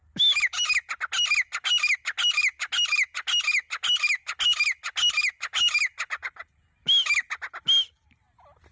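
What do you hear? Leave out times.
Grey francolin (teetar) calling.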